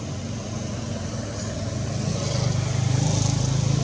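A motor vehicle's engine running nearby: a low, steady hum that grows louder past the middle as the vehicle draws close.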